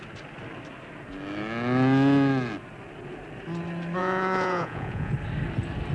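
Farm animals calling over the low noise of a crowded flock: one long call that rises and then falls, then a second, steadier call about a second later.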